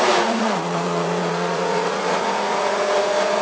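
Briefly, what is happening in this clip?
Onboard sound of a Toyota MR2 race car's engine under hard acceleration at racing speed. The note holds high and steps down at gear changes.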